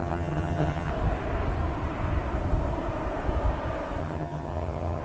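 Airbus A320 jet engines running at low thrust as the airliner taxis along the runway: a steady whine over a low rumble, easing slightly near the end.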